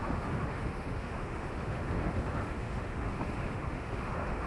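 Steady wind buffeting the microphone aboard a motor yacht under way, a low rumbling noise with no distinct events.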